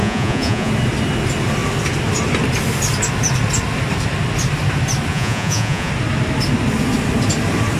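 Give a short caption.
Automatic wine-box forming machine running.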